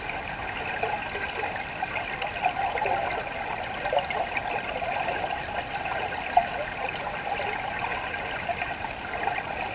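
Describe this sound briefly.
Steady rushing of river current picked up by an underwater camera, a muffled, even flow with a few faint ticks.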